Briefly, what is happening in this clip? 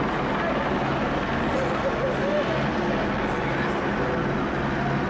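Steady drone of a helicopter hovering overhead, mixed with vehicle noise.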